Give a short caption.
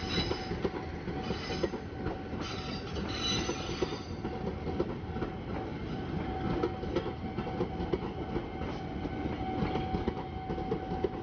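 A former JR 205-series electric commuter train passing close by: the steady rumble and clatter of its wheels on the rails, under a steady whine. Several brief high-pitched wheel squeals come through as the cars go by.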